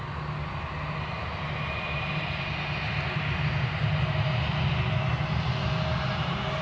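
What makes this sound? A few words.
jet engine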